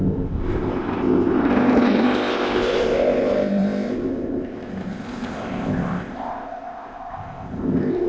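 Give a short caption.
Modified Audi RS7s' twin-turbo V8s with custom exhausts accelerating hard, in three loud runs: the pitch climbs and drops back at each upshift. Sharp cracks come between the pulls.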